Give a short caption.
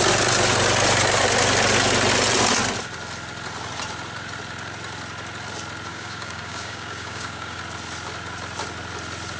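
Small engine of a walk-behind rice binder running steadily as a low hum.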